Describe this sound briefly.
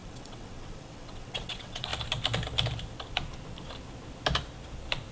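Computer keyboard typing.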